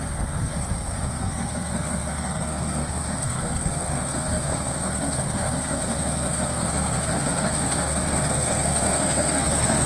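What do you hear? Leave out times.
Maxxi Bimo 102L combine harvester running while it harvests rice.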